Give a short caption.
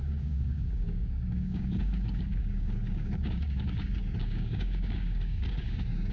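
Speedboat running at speed, a steady low engine rumble under the rush of wind and water against the hull.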